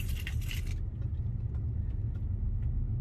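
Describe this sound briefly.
Steady low rumble of a moving car's road and engine noise heard from inside the cabin.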